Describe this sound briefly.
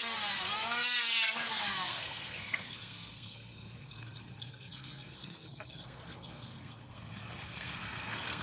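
Electric hand planer running as it is pushed through a wooden plank.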